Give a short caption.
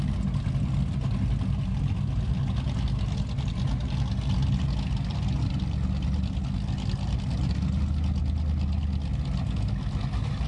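High-performance powerboat engines idling at low speed while the boat manoeuvres up to a dock: a steady, loud, deep engine sound.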